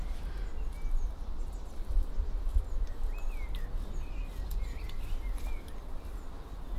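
Wind rumbling on the microphone, with birds chirping now and then.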